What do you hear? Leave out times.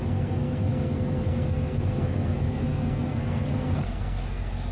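Excavator's diesel engine running under load, heard from inside the cab.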